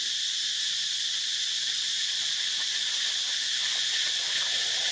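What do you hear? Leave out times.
Steady, high-pitched chorus of forest insects, an unbroken buzz.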